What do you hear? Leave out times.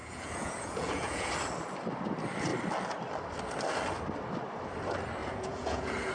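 A car bonnet being opened: rustling and clicks.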